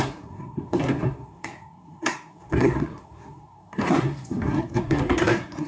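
Irregular knocks and clicks of hand work on a hard plastic RC truck body: screws being driven through the backing plate into the Lexan shell, and the shell being handled and set down on the table.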